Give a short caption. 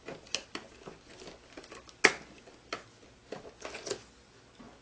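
Scattered light clicks, taps and rustles of wires and hand tools being handled while connecting wires into a control board's terminal blocks.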